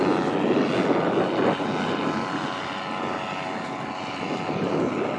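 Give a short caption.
Paramotor engine and propeller running steadily at a low, even speed, a droning hum with little change in pitch.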